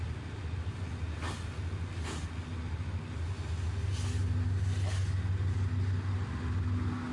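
Passenger coaches of a departing train rolling past: a steady low rumble of steel wheels on the rails, with two pairs of louder clattering sweeps, each pair about a second apart, as the wheel sets go by.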